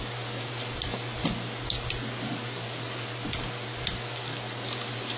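Light, irregular plastic clicks and snaps as rubber bands are looped and pulled over the pegs of a plastic Rainbow Loom with a hook, about ten over a few seconds, over a steady low hum.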